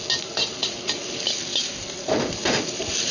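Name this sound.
wok stirring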